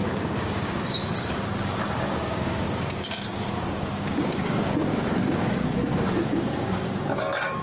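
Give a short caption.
Metal cookware being handled: a ladle clinking against an aluminium batter pot and small iron appam pans knocking and scraping on the burners, a few sharp clinks scattered over steady background noise.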